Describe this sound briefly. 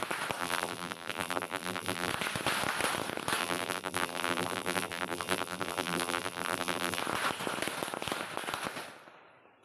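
Firecrackers going off on the ground in rapid succession, a dense, unbroken crackle of bangs that keeps going the whole time.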